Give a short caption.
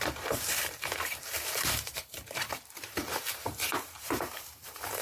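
A parcel envelope being torn open and handled: a run of crinkles, rustles and tearing.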